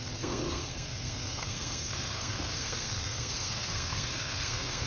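Flour-coated oysters deep-frying in a pan of cooking oil at 350 degrees, a steady sizzle as they finish golden brown and are lifted out.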